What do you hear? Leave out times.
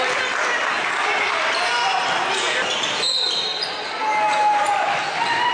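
Basketball game sound echoing in a gym: players and spectators talking, a basketball being dribbled on the hardwood floor, and a few short high sneaker squeaks.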